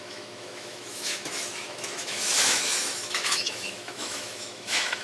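Cutlery and dishes clinking at a barbecue table, in scattered clicks over a light steady hiss, with a brief louder rush of noise a little past halfway.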